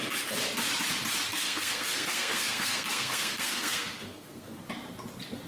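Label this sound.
spray bottle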